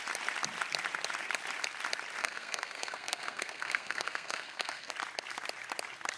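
An audience applauding, many hands clapping at once. It is loudest at the start, eases off gradually, and dies away at the very end.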